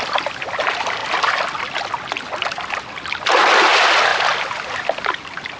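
Piraputanga fish splashing and thrashing at the river surface as they go for fruit held just above the water, with small splashes throughout and one loud splash about three seconds in.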